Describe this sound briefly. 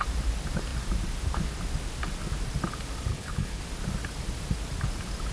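Hiking footsteps on a rocky trail: boots scuffing and knocking on loose stones in an irregular walking rhythm, over a steady low rumble.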